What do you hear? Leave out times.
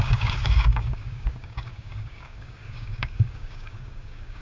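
A hooked channel catfish thrashing and splashing in a landing net at the water's surface, with heavy wind buffeting on the microphone.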